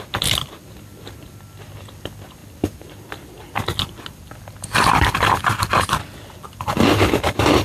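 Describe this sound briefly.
Crisp biscuits being bitten and chewed, eaten straight off a plate by mouth.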